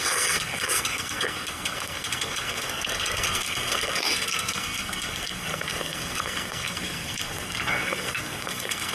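Eating at a simmering hotpot: rice noodles slurped from a bowl in the first second, then chewing with small clicks of chopsticks against bowl and pot. About four seconds in there is one sharp blown-out breath, as after a mouthful hot with bird's-eye chilli.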